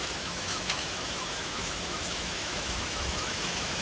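Steady rain falling, an even hiss, with a couple of faint light clicks in the first second.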